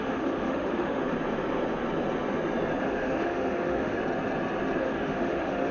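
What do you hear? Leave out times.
Hand-held gas torch on a screw-on gas cartridge, its flame running steadily.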